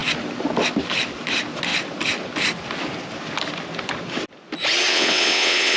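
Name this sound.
cordless drill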